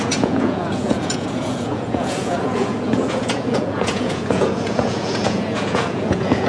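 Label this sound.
teaspoon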